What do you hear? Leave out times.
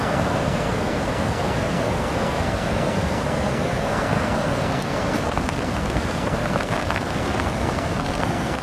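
Steady rushing of the Hagoromo waterfall mixed with falling rain, an even wash of water noise that does not change.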